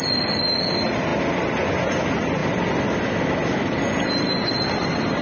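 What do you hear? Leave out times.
Street traffic noise, a steady rumble.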